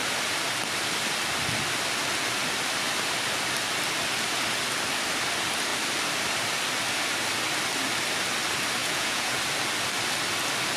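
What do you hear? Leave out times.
Heavy, steady rain falling through the forest canopy.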